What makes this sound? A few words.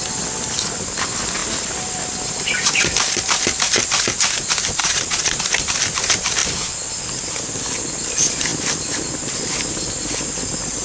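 dry twigs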